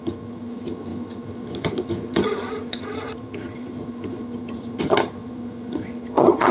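Pliers and fingers working a capacitor's wire leads into a metal radio chassis: scattered small clicks, taps and rustles over a steady low hum, with a louder sharp clatter about six seconds in.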